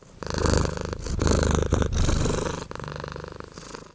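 A cat purring, a fast fine pulsing that swells and eases in slow waves and fades away near the end.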